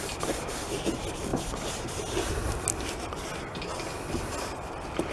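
Wet rag wiping and rubbing over the ribbed plastic air cleaner housing, a soft scrubbing sound with small scattered scuffs.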